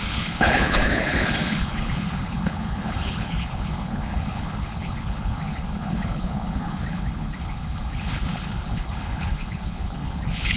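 Insects chirring steadily, a thin high-pitched hum, over a constant low rumble.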